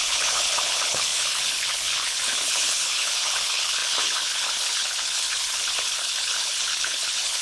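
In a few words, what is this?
frying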